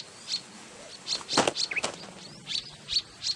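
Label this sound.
chirping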